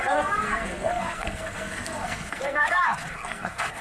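Voices calling out at a distance in short, high-pitched phrases: once at the start and again about three seconds in. A few faint knocks come near the end.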